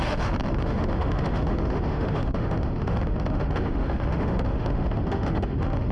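Racing cars' engines running loud as a pack of several cars comes past on a tyre warm-up lap, a dense mix of engines with no single car standing out. Wind buffets the microphone.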